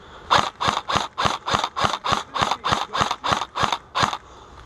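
Airsoft rifle firing a rapid string of about a dozen single shots, roughly three a second, each a sharp crack, stopping a little after four seconds in.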